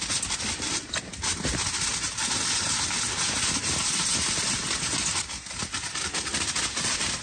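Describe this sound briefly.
Nylon tent fabric and floor crinkling and rustling as things are handled.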